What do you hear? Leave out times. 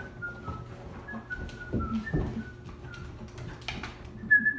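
A person whistling short, high notes in quick falling runs of three or four, phrase after phrase.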